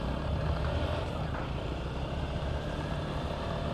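Motorcycle engine running steadily while the bike is ridden down a street, heard from the rider's own machine.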